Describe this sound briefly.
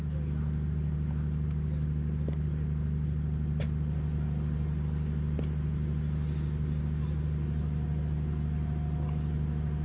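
A steady low mechanical hum, like an engine or generator running without change.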